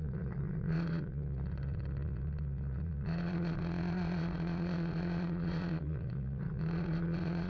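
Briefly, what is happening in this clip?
ATV engine running at a steady cruising throttle.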